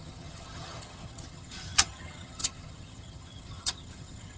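Screwdriver working screws into the plastic centre dash panel around a car stereo: about five sharp clicks, the loudest about two seconds in and a quick pair near the end, over a low steady rumble.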